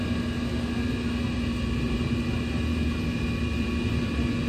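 Steady mechanical hum with several fixed tones over a low rumble, unchanging and with no distinct knocks or clicks.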